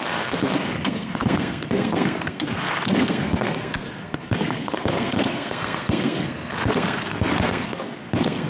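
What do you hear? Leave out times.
Consumer firework cakes and mortar racks firing a finale barrage at close range: a dense, unbroken stream of launches, bangs and crackle.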